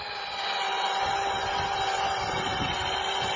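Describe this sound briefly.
Small electric motor of a remote-controlled model snowblower whining as it throws snow.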